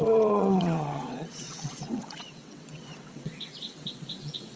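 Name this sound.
bird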